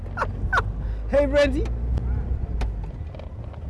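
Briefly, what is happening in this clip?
Open safari Land Rover's engine rumbling low as it drives.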